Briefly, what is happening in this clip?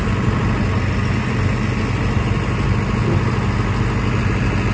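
JCB 3CX Eco Sitemaster backhoe loader's four-cylinder diesel engine idling steadily.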